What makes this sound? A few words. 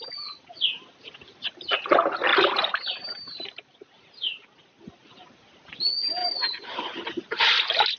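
cow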